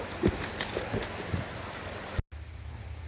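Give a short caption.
Rushing water of a shallow, fast creek.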